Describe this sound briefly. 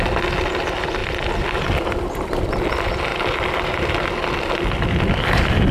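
Mountain bike rolling along a gravel trail, heard from the handlebars: steady crunching of tyres on gravel with scattered clicks and rattles from the bike.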